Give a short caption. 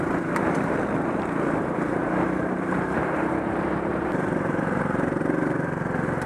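Trail motorcycle engine running steadily at low revs, its pitch shifting gently up and down as the bike rides a gravel forest track, heard from the bike itself over a steady rushing noise.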